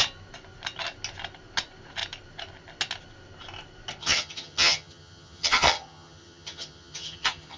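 Small metal parts of a Briggs & Stratton engine's air cleaner clinking and clicking as they are handled and fitted: a threaded rod, nuts and the aluminium cover knocking together at irregular intervals. The loudest clinks come at the start and a little past the middle, one leaving a brief ring.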